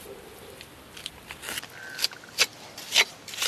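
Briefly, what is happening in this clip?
Small trowel working wet mud plaster onto a stick frame.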